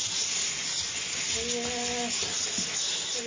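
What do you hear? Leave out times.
Kärcher SC4 steam cleaner's hand nozzle jetting steam against a skirting board and tiled floor: a steady high hiss.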